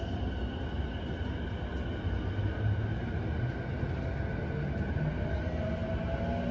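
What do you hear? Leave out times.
Interior running sound of a JR East E233-5000 series electric train pulling away from a station: the traction motors' whine rises in pitch as it gathers speed, over a steady rumble of wheels on rail.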